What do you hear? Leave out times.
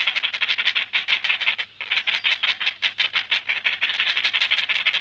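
Great blue heron chicks begging at feeding time: a loud, continuous, rapid clattering chatter of clicks, with only brief breaks.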